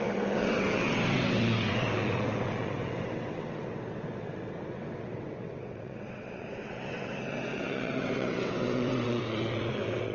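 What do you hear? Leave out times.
Skyranger ultralight aircraft flying low overhead.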